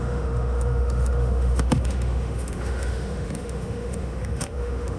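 A steady low machine hum with one faint steady tone under it, and a few sharp clicks and rubs from fingers handling the phone over its microphone.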